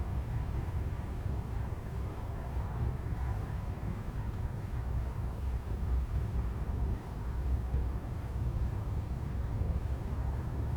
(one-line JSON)
{"title": "wermelskirchen, berliner straße: terrasse - the city, the country & me: flagstaffs in the wind", "date": "2011-06-18 01:00:00", "description": "wind-whipped ropes of flagstaffs, night traffic\nthe city, the country & me: june 18, 2011", "latitude": "51.14", "longitude": "7.23", "altitude": "312", "timezone": "Europe/Berlin"}